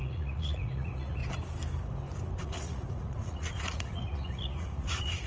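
Garden ambience: small birds chirping, with scattered short scrapes and rustles of hand digging in soil with a hand trowel, over a steady low rumble.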